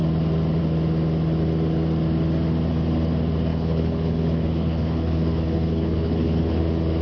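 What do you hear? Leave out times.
Cessna 150's four-cylinder Continental O-200 engine and propeller heard inside the cockpit at takeoff power.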